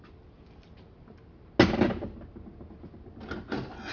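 Metal tools and transmission parts handled on a steel workbench: one loud metallic clatter a little over one and a half seconds in, then a run of lighter clinks and scrapes near the end.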